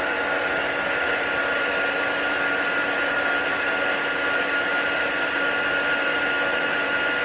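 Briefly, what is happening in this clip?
Embossing heat gun blowing steadily: a constant hiss of hot air with a high motor whine, as it melts embossing powder on vellum.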